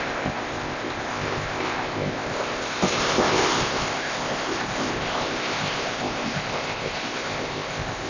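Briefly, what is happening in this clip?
Sea waves breaking and washing up over a shore of rounded stones.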